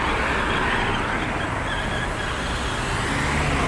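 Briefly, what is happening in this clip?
Steady road traffic noise, an even wash of passing cars.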